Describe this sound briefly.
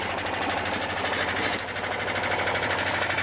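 A sailboat's engine running steadily while motoring, a constant low drone with a steady hum underneath.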